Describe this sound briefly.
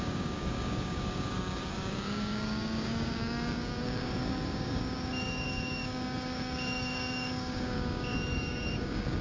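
Radio-controlled model airplane's motor and propeller running in flight, heard from on board with rushing air.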